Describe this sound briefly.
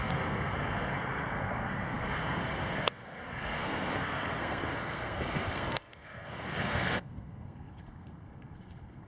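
Outdoor wind noise on the microphone with surf, changing abruptly at several edits.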